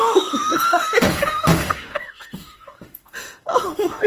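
Several people laughing hard together, including high squealing laughs, with a couple of thumps between one and two seconds in.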